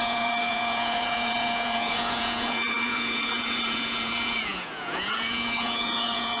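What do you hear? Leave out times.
Hitachi RB18DSL 18 V cordless blower running with a steady whine.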